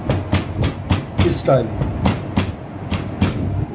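Chef's knife chopping a red chilli into thin slices on a plastic cutting board: a steady run of sharp knocks of the blade hitting the board, about three a second.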